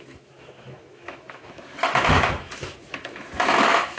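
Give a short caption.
Knocks and plastic clatter from an unplugged Dyson DC08 cylinder vacuum cleaner and its cord being handled and moved on a tiled floor; the motor is not running.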